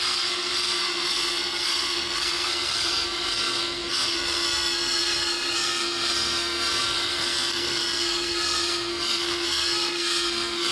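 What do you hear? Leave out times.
Hand-operated sandblasting table at work: a steady hiss of air and abrasive from the blast head, with a steady hum underneath.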